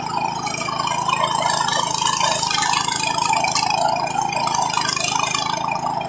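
Single-cylinder four-stroke Senci 7.5 hp petrol engine of a push-type rotary grass mower running steadily under load as the mower is pushed through grass, with a slight wavering in its drone.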